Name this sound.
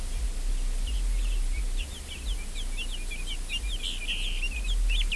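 chicks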